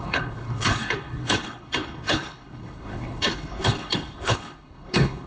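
Hammer blows on a car's steering knuckle, eleven sharp metal knocks in two bursts of six and five. The blows shock the tapered stud of the tie rod end loose from the knuckle arm.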